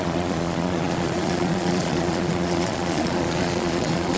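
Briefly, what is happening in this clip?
Steady low diesel drone of a large cargo ship under way, over the rushing wash of water along its hull and bow wave, with some wind noise on the microphone.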